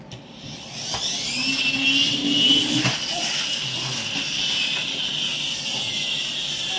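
Small electric motor of a battery-powered Max Tow Truck toy running as it drives along a plastic track. Its high whine starts about half a second in, rises in pitch, then holds steady.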